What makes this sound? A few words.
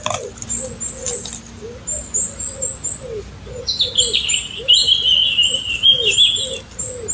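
forest floor litter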